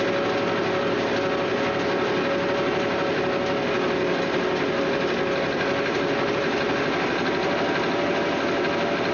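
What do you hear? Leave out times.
Zetor 3011 tractor's three-cylinder diesel engine running steadily under way, heard from inside the cab.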